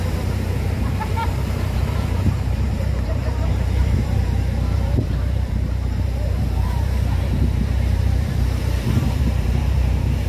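Outdoor seaside ambience: a steady low rumble of wind on the microphone and surf, under faint chatter from a crowd of visitors. One sharp click comes about five seconds in.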